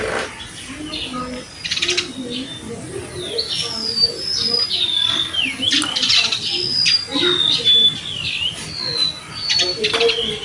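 A bird chirping: a run of short, high whistled notes, many sliding down in pitch, coming thickest from about three and a half seconds in.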